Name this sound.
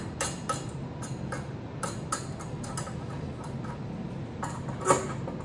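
wing nut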